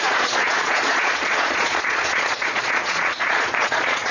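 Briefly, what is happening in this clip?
Audience applauding.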